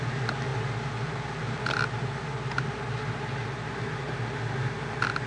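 Cinemeccanica 35/70mm film projector running: a steady low mechanical hum with scattered faint clicks and a couple of brief higher tones.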